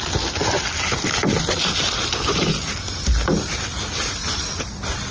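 Bubble wrap and a cardboard box crinkling and rustling in irregular crackles and clicks as a shift knob is unwrapped, with a low thump about three and a half seconds in.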